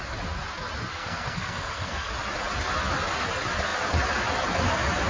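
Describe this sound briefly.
Small waves breaking and washing up a sandy beach.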